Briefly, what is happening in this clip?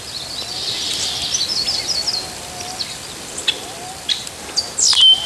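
Small birds chirping and calling over quiet outdoor background noise.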